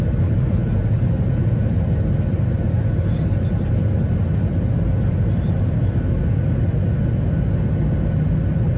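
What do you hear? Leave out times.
Boeing 737-800's CFM56-7B engines at takeoff thrust, heard inside the cabin over the wing: a loud, steady rumble with a faint steady whine on top, running on through liftoff and the initial climb.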